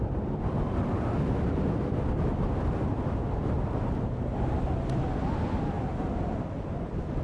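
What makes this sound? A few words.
wind noise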